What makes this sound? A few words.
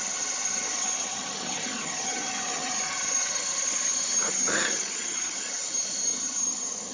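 RC helicopter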